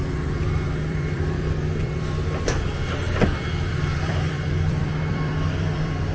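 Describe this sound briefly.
A motor vehicle's engine running steadily, a low hum, with a few sharp clicks.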